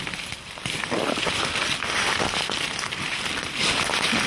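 Footsteps crunching through dry fallen leaves and twigs, several people walking close together, with many sharp crackles; the crunching gets denser about a second in.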